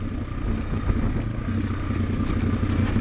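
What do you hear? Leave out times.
Yamaha TW200's single-cylinder four-stroke engine running at low speed on a rough rocky trail, with occasional knocks and clatter from the bike over rocks.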